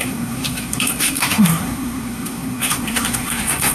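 A few faint, irregular keystrokes and clicks on a computer keyboard, over a low, steady hum.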